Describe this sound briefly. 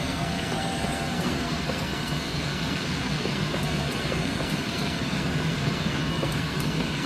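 Flåm Railway passenger train, an electric locomotive hauling a string of carriages, rolling past on the track.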